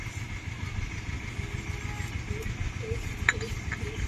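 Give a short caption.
Roasted spices (radhuni and cumin) being ground to a paste, a steady low rumbling grind.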